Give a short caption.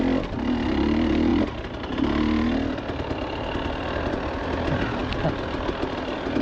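KTM 300 XC two-stroke single-cylinder engine revving up and down as the throttle is worked, dropping off briefly again and again as the throttle is rolled off.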